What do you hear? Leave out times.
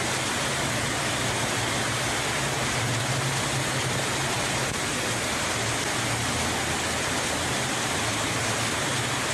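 Heavy downpour.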